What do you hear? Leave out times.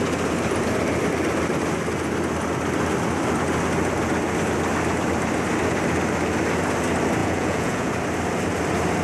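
Swaraj 8100 combine harvester with an SMS straw-chopping attachment running under load while harvesting, a loud, steady mechanical noise of engine and threshing machinery that holds even throughout.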